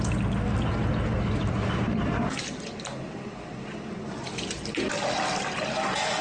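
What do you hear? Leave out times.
Rice being washed by hand in water: water pouring and splashing as the grains are swished and rinsed, in irregular splashes.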